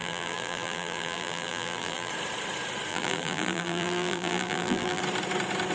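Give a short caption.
Honda CR-V 2.4-litre i-VTEC four-cylinder engine idling.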